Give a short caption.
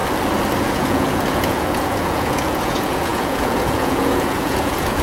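Steady rain falling, an even hiss with scattered ticks of drops.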